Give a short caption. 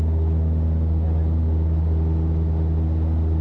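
Cessna 172's piston engine and propeller running at steady power during the climb after takeoff, a deep, unchanging drone heard from inside the cabin.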